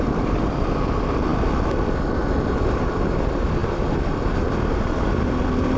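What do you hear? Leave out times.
Suzuki V-Strom 250's parallel-twin engine running at a steady cruise, its note drifting slowly up and down, under a heavy, steady rush of wind on the camera microphone.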